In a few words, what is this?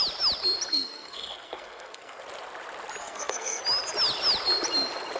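birdsong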